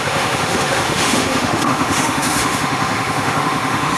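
An engine idling steadily and faintly, with one short click a little under two seconds in.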